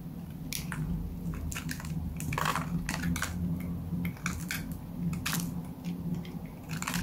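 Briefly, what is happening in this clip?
Small metal blade cutting and scraping a dry bar of Lux soap: irregular crisp crunches and clicks as flakes break off the hard, dried soap. A steady low hum runs underneath.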